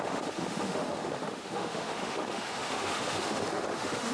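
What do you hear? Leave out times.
Distant small engines of riding rice transplanters running steadily, mixed with wind noise on the microphone.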